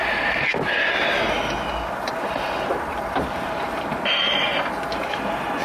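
Handling noise of a phone and charging cable being fiddled with: a sharp click about half a second in, a few lighter clicks, and two short spells of rustling.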